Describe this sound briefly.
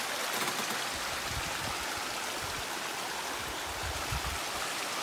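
Rushing stream water.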